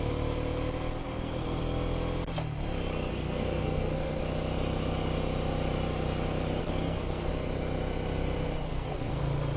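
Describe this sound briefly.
Quad (ATV) engine running under way. Its note shifts several times.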